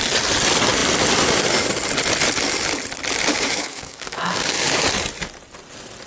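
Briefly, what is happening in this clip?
Plastic cereal bag liner crinkling as it is handled and tipped.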